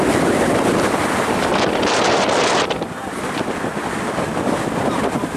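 Wind buffeting the microphone: a steady, heavy rumbling noise, with a brief louder hiss about two seconds in before it eases slightly.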